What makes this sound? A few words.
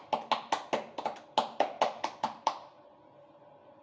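belly slapping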